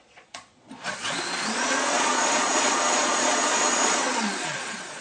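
Vitamix blender blending ground nuts, flaxseed and psyllium seed with water. After a couple of light clicks, the motor starts about a second in with a rising whine, runs steadily at full speed, then winds down near the end.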